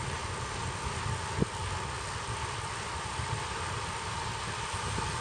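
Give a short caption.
Wind rushing and buffeting over a bicycle-mounted camera's microphone, with road rumble, as a road bike rides at speed.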